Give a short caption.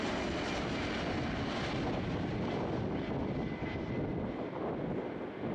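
Jet engines of an Airbus A330-300 on final approach.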